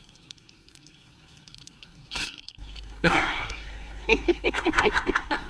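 A speargun fires with a sharp snap about two and a half seconds in. Laughter follows: a falling whoop, then a rhythmic run of ha-ha-ha.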